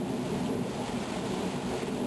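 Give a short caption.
Small waterfall pouring over rock into a river pool: a loud, steady rushing of water.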